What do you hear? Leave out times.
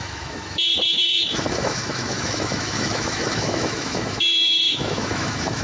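Motorcycle running steadily on the road.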